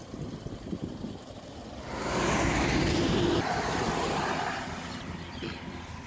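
A road vehicle passing by: its noise swells to a peak about three seconds in, then fades away.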